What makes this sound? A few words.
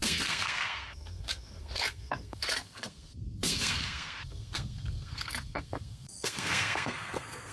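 rifle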